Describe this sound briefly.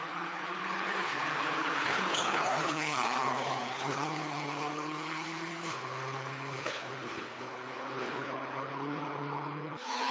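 Rally cars' four-cylinder engines revving hard on a tarmac special stage. The engine note keeps climbing and dropping in quick steps with the gear changes as the cars approach and pass.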